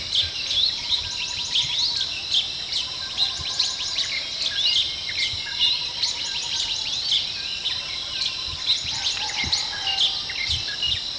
種瓜路4-2號, Puli Township - Birdsong
Crowing sounds, Bird calls, Early morning
Zoom H2n MS+XY
Puli Township, Nantou County, Taiwan, 11 June 2015